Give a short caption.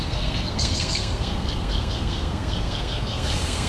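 Outdoor summer ambience: small birds chirping and calling.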